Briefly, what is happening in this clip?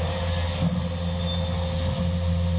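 WARSM-DP5000L computer-controlled panel beam saw running in automatic mode, cutting 18 mm particleboard.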